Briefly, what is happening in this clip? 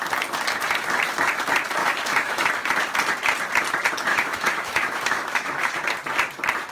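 Audience applauding.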